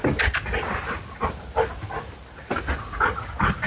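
A dog panting in short, irregular breaths, with two sharp clicks about half a second in.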